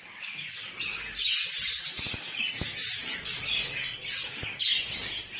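A room of caged pet parrots, budgies and cockatiels, calling together in a continuous high-pitched chattering and screeching that grows louder about half a second in. A few light clicks sound near the middle.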